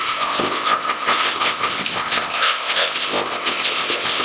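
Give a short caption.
A pedestal spot welder clacking shut again and again on sheet-steel gas stove bodies, with many short sharp clicks over a steady high hum and the continuous noise of other factory machinery.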